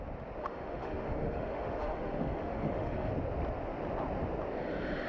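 Waterfall pouring down a rock face and splashing onto the rocks close by: a loud, steady rush of falling water.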